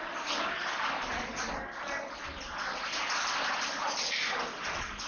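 Indistinct background murmur of faint voices over steady room noise, with no clear words.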